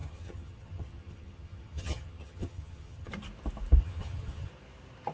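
Automatic record changer after a 45 rpm single has finished: the stylus clicks softly in the run-out groove, and a low thump of the changer mechanism sounds about three and a half seconds in.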